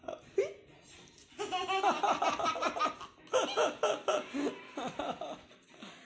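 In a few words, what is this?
child laughing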